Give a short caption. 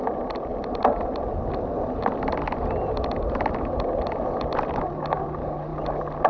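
Bicycle riding on a paved path, heard from a handlebar-mounted camera: a steady rumble of tyres and wind, with sharp knocks and rattles here and there as the bike goes over bumps.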